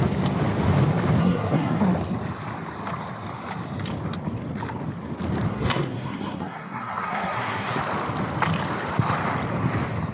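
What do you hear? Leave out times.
Wind buffeting the microphone and waves splashing against the hull of a small outrigger boat.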